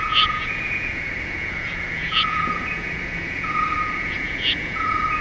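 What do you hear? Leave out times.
Outdoor ambience of a steady, high insect drone.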